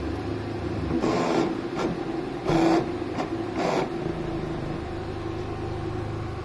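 Custom cross-XY 3D printer running a print: a steady motor and fan hum, with three short, louder rushes of noise about one, two and a half and three and a half seconds in as the print head moves.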